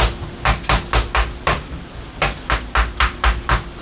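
A big fork stabbing into raw steaks, its tines knocking against the metal sheet pan underneath in quick sharp taps, about three or four a second, with a short pause about halfway through. The steaks are being poked full of holes so the seasonings soak in.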